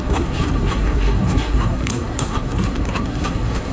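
A series of faint, irregular clicks from a computer mouse's scroll wheel as a graph is zoomed out, over a low steady hum.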